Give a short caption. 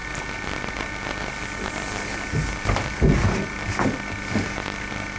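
Steady electrical hum and hiss of an old home-video tape recording.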